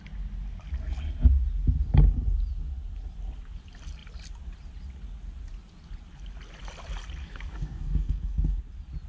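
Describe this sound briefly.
Stand-up paddleboard paddle strokes swishing and splashing in calm water, over a steady low rumble.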